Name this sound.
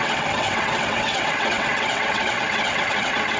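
starter motor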